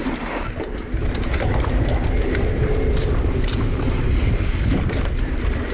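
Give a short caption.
Mountain bike riding dirt singletrack: a steady low rush of wind and tyre noise, with frequent clicks and knocks as the bike rattles over rough ground.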